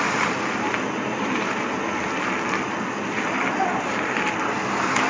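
Hands squishing and mixing mashed potato with chopped onion, chilli and mint on a plate: soft, faint squelching and a few light clicks over a steady low hiss.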